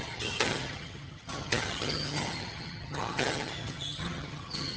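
Squash rally: the ball cracks sharply off rackets and the court walls in a series of hits, with short high squeaks of sneakers on the wooden floor, echoing in the enclosed court.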